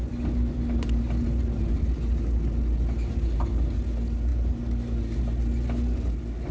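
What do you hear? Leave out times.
Car engine running and tyres rumbling over a rough, potholed road, heard from inside the cabin.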